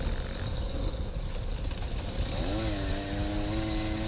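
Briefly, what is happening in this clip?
Small motorcycle engine heard from the rider's own bike.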